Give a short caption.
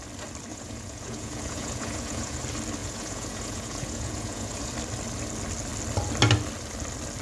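Beef keema frying in oil in an aluminium pot, giving a steady sizzling hiss.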